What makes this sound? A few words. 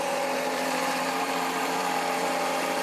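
car engine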